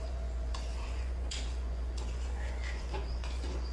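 Metal spoon stirring soup in a steel pan, clinking against the pan several times, the sharpest click about one and a half seconds in, as the cornflour slurry is stirred in. A steady low hum runs underneath.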